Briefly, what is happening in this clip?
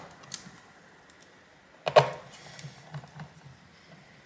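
Small screws being driven back into a laptop's plastic bottom cover with a hand screwdriver: scattered sharp clicks and ticks of the screwdriver tip and screws, with faint scraping between them.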